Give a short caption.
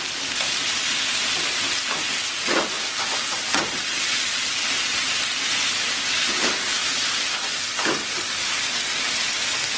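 Chicken and vegetables stir-frying in a frying pan: a steady high sizzle.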